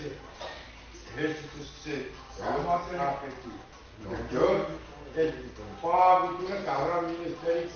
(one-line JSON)
{"title": "Gyumri, Arménie - Bakery pastry", "date": "2018-09-09 09:30:00", "description": "Into a sad bakery pastry, an old client is discussing with the old baker. It's the local market day. The baker looks so sad that Droopy character is a joker beside to this old man.", "latitude": "40.78", "longitude": "43.84", "altitude": "1523", "timezone": "GMT+1"}